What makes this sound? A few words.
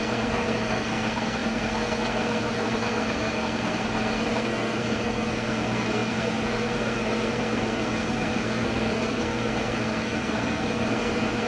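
lathe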